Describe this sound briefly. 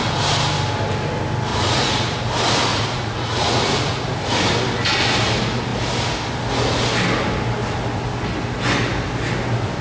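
Hard breathing of an athlete under exertion.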